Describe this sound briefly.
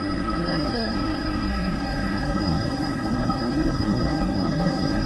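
Cabin noise of a Bell 206B JetRanger III helicopter in cruising flight: the Allison 250 turboshaft and rotors run at a steady loud drone, with several constant whining tones over a low rumble.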